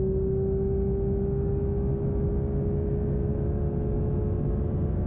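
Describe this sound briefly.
Porsche 911 GT3 RS's 4.0-litre flat-six at high revs, pulling down a long straight with wind and road noise.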